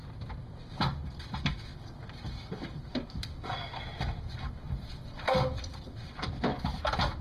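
A plastic intake manifold is being lifted and worked out of a V8 engine bay, knocking and clunking against the engine several times, loudest about five and a half seconds in.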